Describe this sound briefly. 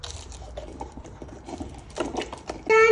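Apple juice box sucked through a plastic straw: a run of crackly slurping clicks, with the carton crinkling.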